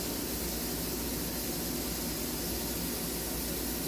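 Okuma Genos L200EM CNC lathe running a program behind its closed door: a steady hiss of flood coolant spraying inside the enclosure over the even running hum of the machine.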